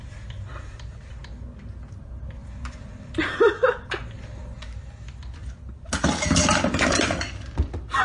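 A cat pawing and scrabbling at a glass window pane from outside, the glass rattling and clinking, loudest from about six and a half to seven and a half seconds in.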